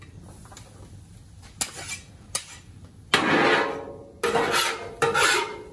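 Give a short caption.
Metal spatulas scraping across the steel top of a Blackstone griddle in many irregular strokes, gathering up cooked cauliflower rice, chicken and corn.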